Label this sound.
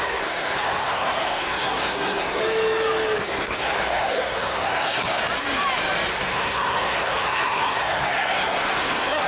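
boxing crowd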